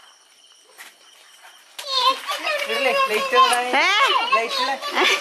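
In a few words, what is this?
voices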